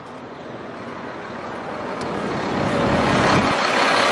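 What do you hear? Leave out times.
Caterpillar C7 diesel engine of a Sterling L8500 truck running steadily at idle, heard from close to the engine bay.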